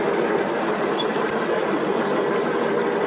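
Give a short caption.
Pushboat's diesel engine running steadily under way, with water churning from its propeller wash.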